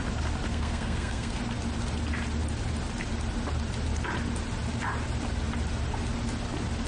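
A rabbit chewing: faint, scattered soft crackles, the clearest about three and a half and four and a half seconds in, over a steady low hum.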